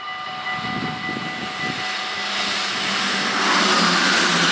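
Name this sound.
level crossing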